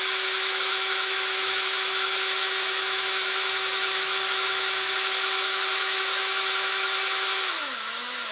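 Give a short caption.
Cordless drill motor whining as it spins an empty line spool on a bolt, winding fishing line off a reel.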